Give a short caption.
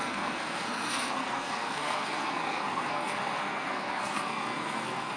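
Truck engines running steadily.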